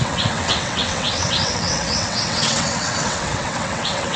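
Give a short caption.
A bird chirping.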